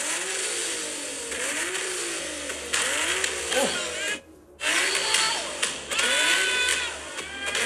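Nissan 370Z's V6 engine revved in a series of quick blips, each rising and falling in pitch, with a brief pause about halfway through.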